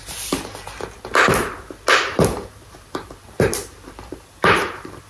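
Hands working at a cardboard drone box, picking at its opening tab: a string of sharp taps, scrapes and knocks, the loudest about one and a half seconds in and about four and a half seconds in.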